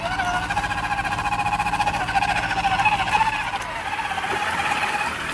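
Yellow toy mobile crane truck giving a whining, motor-like sound whose pitch wavers up and down, over a steady low hum.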